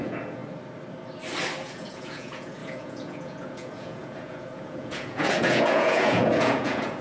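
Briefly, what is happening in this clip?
Kitchen tap running onto a large metal tray while it is rinsed in the sink, with a few knocks and clanks of the tray against the sink.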